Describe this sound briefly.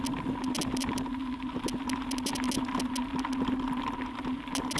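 Bicycle rolling along a loose gravel road: tyres crunching over stones, frequent sharp clicks and rattles, and a steady hum.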